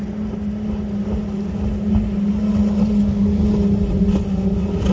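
Fast sport boat's bank of outboard motors running at speed in a steady drone, growing louder over the first couple of seconds as the boat passes close by.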